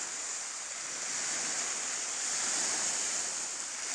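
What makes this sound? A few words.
waves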